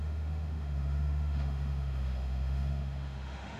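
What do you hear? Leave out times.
Diesel engines of a backhoe loader and farm tractors running.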